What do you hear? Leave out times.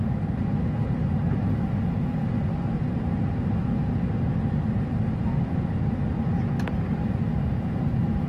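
Cabin noise inside a four-engined Airbus A380 on final approach: a steady low rumble of engines and airflow with a faint steady whine.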